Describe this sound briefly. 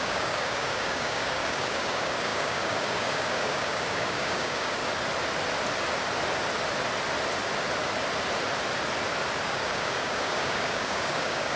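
Heavy rain falling in a steady, even hiss, with no separate drops, thunder or changes standing out.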